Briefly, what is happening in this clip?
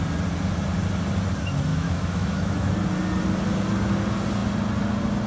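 Heavy diesel engines of a mining front shovel and a crawler bulldozer running hard, the engine note dipping and recovering several times as the dozer pushes rock.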